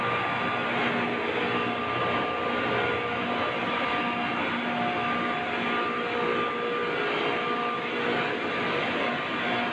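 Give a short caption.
Industrial ammonia-plant-style refrigeration compressors (Mycom and Sabroe) running in a machine room: a loud, steady mechanical din with several constant hum tones through it.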